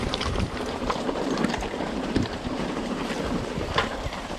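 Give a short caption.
Wind rushing over the microphone of a mountain bike in motion, with frequent sharp clicks and rattles from the bike over rough trail.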